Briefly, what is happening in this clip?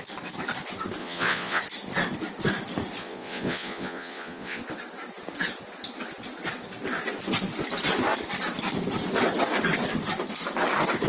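Two small dogs play-fighting.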